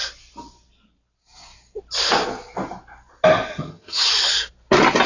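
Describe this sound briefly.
A person's heavy breathing from exertion: a string of sharp, forceful breaths and gasps.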